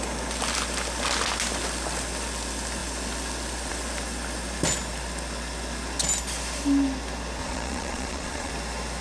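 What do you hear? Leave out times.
Kitchen work at a pot of water on the boil: a steady low hum with a few short knocks.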